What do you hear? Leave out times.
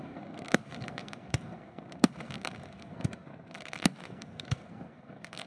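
Display fireworks: aerial shells bursting in quick, irregular succession, many sharp bangs close together.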